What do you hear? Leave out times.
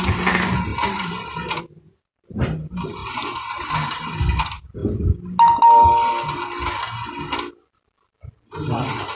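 Homemade wire-track ball machine running: balls rattle along the looping wire rails and the coil-spring lift, in stretches broken by short gaps.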